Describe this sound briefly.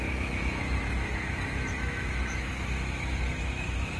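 Amtrak diesel-hauled passenger train rumbling as it approaches the bridge.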